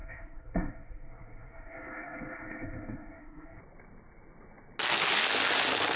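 A car tyre rolling over a milk carton, which bursts with a sharp pop about half a second in, followed by faint scuffs and splatter. About four and a half seconds in, a much louder steady rushing noise starts abruptly.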